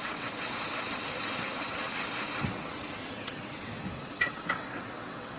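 Hot air rework station blowing a faint, steady hiss of air onto a chip on a logic board. The hiss fades about three and a half to four and a half seconds in as the nozzle is pulled away, with two light clicks shortly after.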